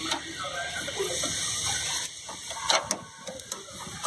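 Screwdriver tightening a small screw into a metal wiper bracket, with a few sharp metal clicks, the loudest about three seconds in, among scattered short squeaks.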